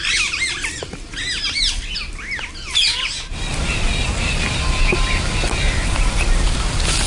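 Small birds chirping rapidly in quick arched notes. About three and a half seconds in, this gives way abruptly to a low wind rumble on the microphone with a couple of sharp clicks.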